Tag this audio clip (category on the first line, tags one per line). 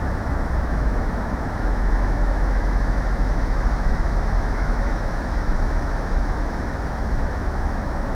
Soundscapes > Nature
data-to-sound
Dendrophone
artistic-intervention
alice-holt-forest
field-recording
weather-data
sound-installation
nature
phenological-recording
soundscape
modified-soundscape
natural-soundscape